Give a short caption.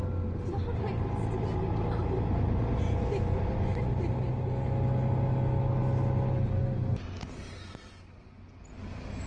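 Mercedes-Benz Citaro bus's diesel engine heard from inside the saloon.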